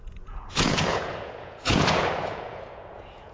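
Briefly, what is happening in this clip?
Beagles baying on a running rabbit, in broken runs of howls.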